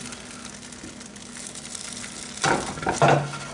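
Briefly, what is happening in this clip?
A crepe frying and sizzling in a pan.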